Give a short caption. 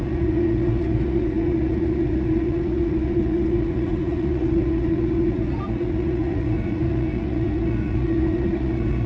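Tractor engine running steadily as it pulls a field sprayer, heard from inside the cab: a constant drone with one strong steady hum.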